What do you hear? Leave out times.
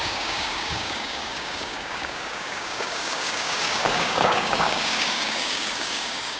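A car passing on a wet, slushy street.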